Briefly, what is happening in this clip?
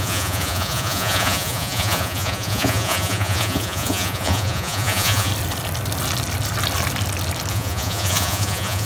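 A spatula stirring thick, creamy chicken and julienned ginger in a nonstick pot over the flame, with a steady low sizzle and scattered soft scrapes and taps of the spatula against the pot.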